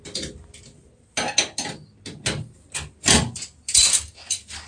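Metal clinks and clicks of a spanner and pliers on two locked nuts as they are loosened and spun off a threaded sink-mounting stud: an irregular scatter of short, sharp clinks, the loudest about three and four seconds in.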